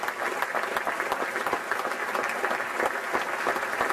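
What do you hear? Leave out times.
Audience applauding: a dense, steady round of clapping from a room full of people.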